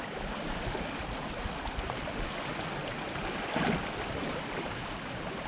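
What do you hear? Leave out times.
Small mountain river flowing over a shallow rocky bed: a steady, even rush of running water.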